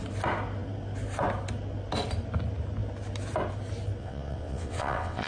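Kitchen knife slicing through button mushrooms and knocking on a wooden cutting board: about six separate cuts at an uneven pace, each a short sharp tap.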